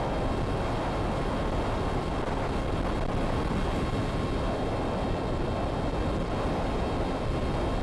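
Loud steady rush of wind over the onboard camera's microphone on an S800 foam FPV flying wing in flight, with the faint steady high whine of its electric motor and propeller underneath.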